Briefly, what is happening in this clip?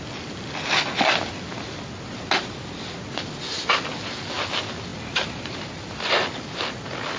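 Scattered short rustles, scrapes and soft clicks of fabric and handling.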